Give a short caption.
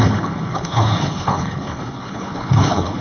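Front loader's engine running steadily, with several sharp knocks and cracks.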